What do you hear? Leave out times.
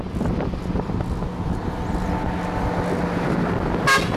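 A heavy vehicle's engine running steadily as it comes up behind the bicycle, with wind and road rumble on the microphone.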